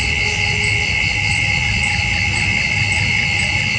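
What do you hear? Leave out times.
Steady drone of an insect chorus: a couple of unchanging high whining tones.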